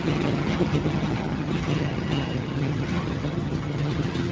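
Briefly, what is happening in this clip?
Norfolk Southern work train cars rolling past, with a steady rumble and the click of wheels over rail joints.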